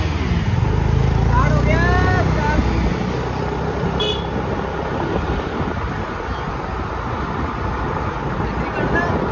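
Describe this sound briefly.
Motorcycle engines running while riding through a street, with steady road and wind noise throughout.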